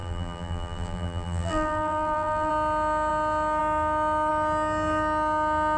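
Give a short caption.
Locomotive horn sounding long warning blasts while running through thick fog.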